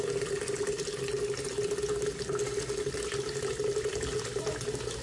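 Carbonated peach soda poured from two cans into a metal ice cream maker canister: a steady splashing pour that holds one tone and stops near the end.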